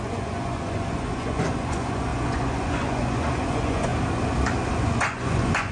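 Busy street ambience: a steady hum of traffic and bustle, with several sharp knocks and clinks in the last two seconds.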